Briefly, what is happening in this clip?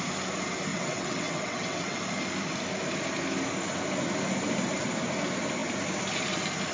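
Glassblowing torch flame burning with a steady rushing hiss.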